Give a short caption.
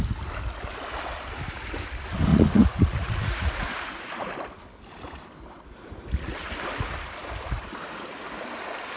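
Waves washing onto a sandy beach.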